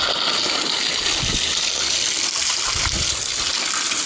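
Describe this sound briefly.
Water splashing and trickling over stone steps as they are washed down, with three dull thumps.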